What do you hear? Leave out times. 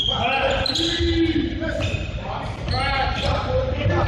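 A basketball being dribbled and bounced on a hardwood gym floor, with repeated knocks throughout, in a large hall, mixed with players' shouting voices.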